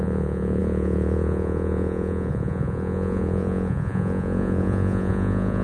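Motorcycle engine running steadily while riding along at an even speed, with a short clatter twice, about two and a half and three and a half seconds in.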